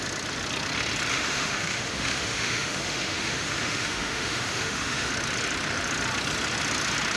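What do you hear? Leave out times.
Vintage tractor engine running steadily under load as it pulls a plough.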